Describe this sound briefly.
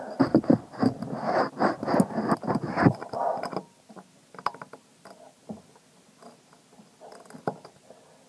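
Hands fumbling with a throttle cable end at an engine's throttle linkage, with close rubbing against the phone's microphone.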